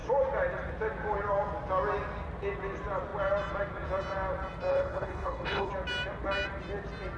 Castle Donington, UK - British Motorcycle Grand Prix 2003 ... moto grandprix ...
Race ... part one ...Starkeys ... Donington Park ... mixture off 990cc four stroke and 500cc two strokes ...
Derby, UK